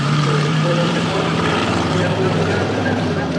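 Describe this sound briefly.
Engines of full-size demolition derby cars running loud throughout, their pitch rising and falling as the drivers rev and back off.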